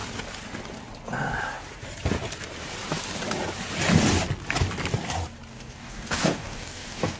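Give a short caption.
Food packages being rummaged through and shifted in a dumpster: rustling, knocks and clatter of boxes, bottles and bags.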